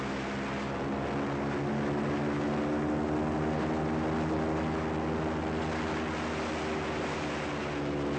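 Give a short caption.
Airboat's engine and large air propeller running at speed: a loud, steady drone whose pitch drifts up and down a little.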